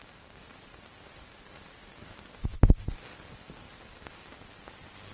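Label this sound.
film soundtrack hiss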